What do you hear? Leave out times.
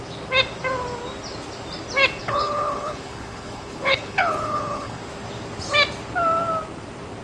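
Indian ringneck parakeet vocalising.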